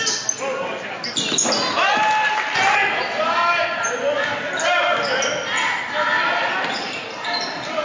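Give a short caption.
Basketball being dribbled on a hardwood gym floor, with repeated sharp bounces and short high sneaker squeaks as players run the court. Players and spectators call out over it, all echoing in a large gym.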